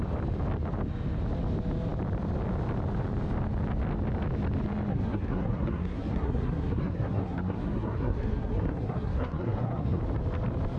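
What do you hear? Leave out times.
Wind buffeting the camera microphone on a motorcycle at road speed, with the engine's steady drone underneath.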